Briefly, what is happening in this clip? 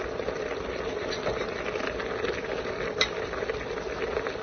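Food sizzling steadily in a pot as a ladle stirs it, with a scattering of sharp clinks where the ladle strikes the pot.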